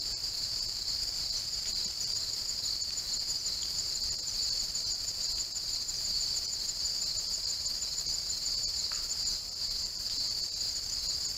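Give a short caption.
Steady chorus of insects, a continuous high-pitched trill that never lets up, over a faint low rumble.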